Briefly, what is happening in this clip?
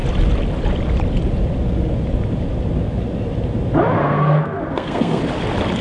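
Steady low rumble of a motor yacht's engines at slow docking speed.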